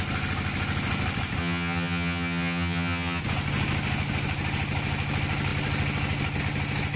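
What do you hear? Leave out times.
Band sawmill running steadily with a low machine drone as its blade saws a log lengthwise into slabs.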